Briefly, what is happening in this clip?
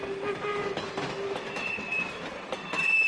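Steam locomotive No. 17 'York' blowing two long whistle blasts for a road crossing.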